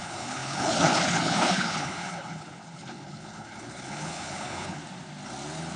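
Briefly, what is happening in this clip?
Off-road 4x4's engine revving in repeated surges as it climbs out of a gully.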